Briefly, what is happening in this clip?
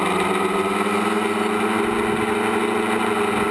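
Tricopter's electric motors and propellers whining steadily in several tones, heard from the onboard camera, the pitch drifting a little with throttle.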